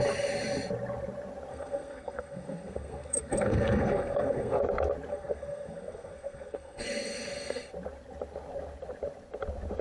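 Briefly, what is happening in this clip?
Abstract soundscape: a steady hum under slow swells of rushing noise.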